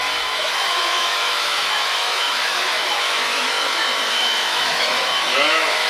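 Corded electric sheep-shearing handpiece running steadily as it clips the fleece off a sheep: a constant motor buzz with the cutter rasping through the wool.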